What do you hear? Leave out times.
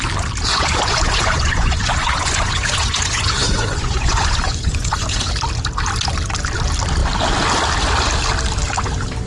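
Sea water splashing and lapping among shore rocks, with irregular splashes from a swimmer's strokes farther out. A steady low rumble of wind on the microphone runs underneath.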